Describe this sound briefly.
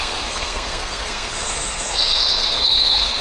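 Small songbirds giving short, high chirps and calls, some sliding downward, scattered throughout over a steady background hiss.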